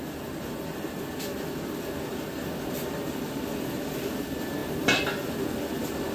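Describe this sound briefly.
Forge running with a steady low rush of air while the steel heats.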